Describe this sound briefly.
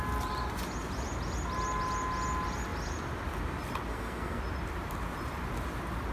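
Dogs gnawing veal shin bones, with a few sharp cracks of bone on teeth, over a steady low rumble of distant traffic.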